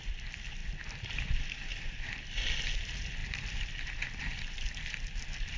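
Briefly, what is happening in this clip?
Skis scraping and hissing over groomed snow during a downhill run, with wind rumbling on the GoPro's microphone.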